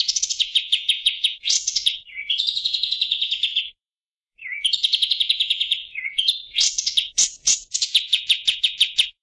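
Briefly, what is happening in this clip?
Olive-winged bulbul (kapas tembak) singing.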